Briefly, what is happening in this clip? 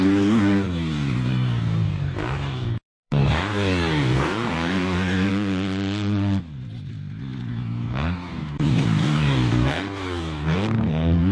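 250 cc KTM motocross bike's engine revving hard on the track. Its pitch rises and falls again and again as the rider opens and closes the throttle and shifts gears.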